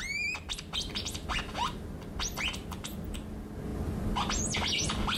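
Homemade chip oscillator circuit sounding through a small powered speaker: short chirping tones that slide and jump in pitch while a finger bridges the connection. The skin's resistance sets the pitch, which rises as the resistance falls; the chirps come thicker near the end.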